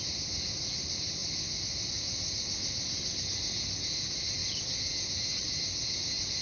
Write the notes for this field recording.
Cicadas, crow, other bird and rare traffic. Recorded in Mirada Del Mar Hotel with Zoom H2n 2ch surround mode